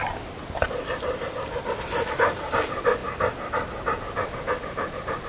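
A dog panting fast and steadily, a little under four breaths a second, out of breath from playing fetch.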